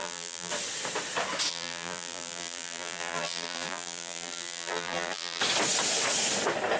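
GWR 57xx-class pannier tank steam locomotive passing close, with steam hissing steadily and a sharp exhaust chuff about every two seconds, and small clicks between the chuffs.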